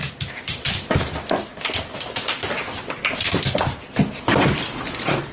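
Small long-haired Chihuahua playing tug with a plush toy on a vinyl floor: irregular taps and scuffles of claws and toy, with short dog sounds mixed in.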